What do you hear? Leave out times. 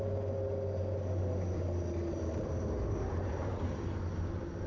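Steady engine drone and road noise inside the cabin of a 1997 Mitsubishi Eclipse turbo at cruising speed.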